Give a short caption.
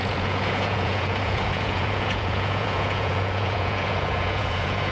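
International 5088 tractor's diesel engine running steadily under load, together with the whir of the PTO-driven New Holland FP230 forage harvester chopping soybean straw and blowing it into the wagon.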